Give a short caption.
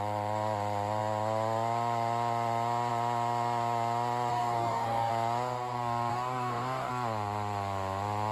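Vintage 68cc Lombard two-stroke chainsaw running at high throttle while bucking a large log.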